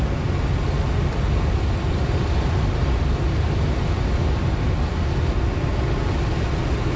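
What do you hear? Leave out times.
Steady rushing airflow of a glider in flight, air streaming past the canopy and wings with no engine sound.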